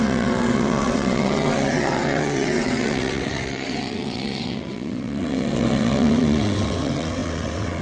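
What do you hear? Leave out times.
Dirt-track hobby stock race cars running laps in a race, several engines' tones overlapping and rising and falling as they go around the oval.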